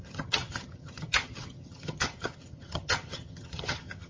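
A deck of tarot cards being shuffled by hand: irregular soft flicks and slaps of the cards, a few a second.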